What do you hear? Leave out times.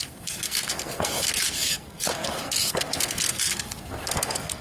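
Tent being pitched by hand: nylon tent fabric rustling in bursts, with scattered clicks and knocks of the tent pole sections being fitted together.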